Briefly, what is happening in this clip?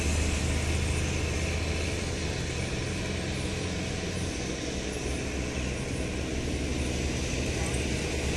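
Steady low rumble of a running vehicle engine under an even hiss of outdoor background noise.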